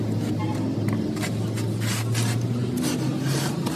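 A steady low engine-like hum runs throughout, with a series of short metal scrapes and clicks from a thin wire pick working in a small port on the side of a rusty bottle hydraulic jack.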